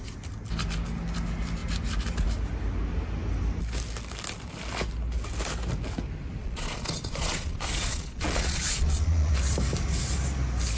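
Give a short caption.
Hand in a plastic glove kneading crumbly pastry dough in a stainless steel bowl: soft squishing, glove crinkling and small knocks against the bowl.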